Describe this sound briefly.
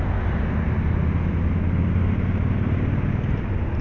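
Steady outdoor background rumble and hiss, heaviest in the low range.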